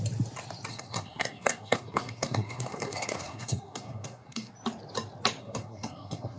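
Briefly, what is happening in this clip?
Wire whisk clicking against a glass bowl.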